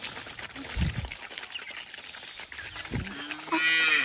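Chickens pecking at scattered grain on concrete, with faint scattered ticks and a couple of dull low thumps. Near the end one hen gives a single drawn-out call of about half a second, the loudest sound.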